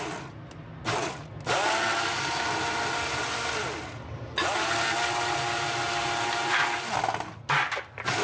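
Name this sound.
blender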